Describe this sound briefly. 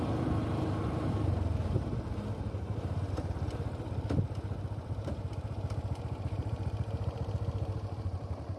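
Motorcycle engine running while riding, heard from the rider's seat with wind and road noise.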